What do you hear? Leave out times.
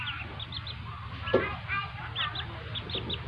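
A brood of newly hatched ducklings peeping.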